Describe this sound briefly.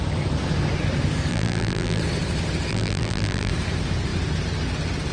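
Steady low engine drone, running evenly with no change in speed.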